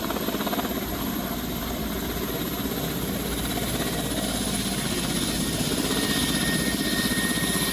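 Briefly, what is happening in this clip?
Mil Mi-17 transport helicopter's twin turbine engines and rotors running loud and steady as it comes in and lands.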